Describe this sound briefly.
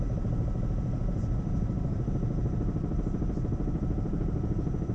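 Helicopter in flight: steady, loud rotor and engine noise with a thin, steady high whine on top.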